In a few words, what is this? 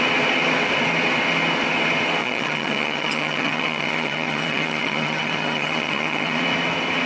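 room tone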